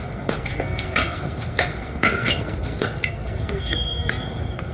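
Pickleball paddles striking a plastic pickleball in a rally: a quick string of sharp pops, roughly every half second to a second.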